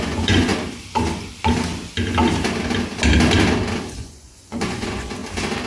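Wooden spatula stirring and scraping diced chicken around a nonstick kadai as it fries, in a series of uneven scraping strokes that die away near the end.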